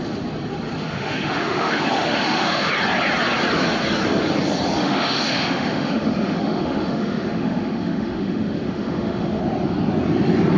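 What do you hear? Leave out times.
Saab JAS-39C Gripen fighter's single Volvo RM12 turbofan running as the jet taxis along the runway.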